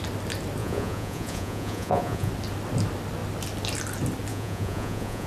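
Silicone spatula scraping red caviar out of a small glass bowl onto a soft salad layer: faint, scattered wet squishes and small clicks, with one louder tap about one and a half seconds in.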